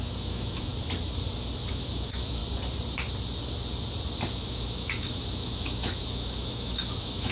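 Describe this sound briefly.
Eating sounds: scattered light clicks of metal chopsticks against a ceramic rice bowl, with chewing, over a steady background hiss.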